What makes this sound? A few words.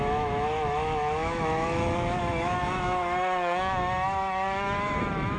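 model aircraft engine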